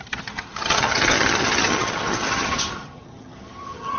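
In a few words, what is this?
sliding door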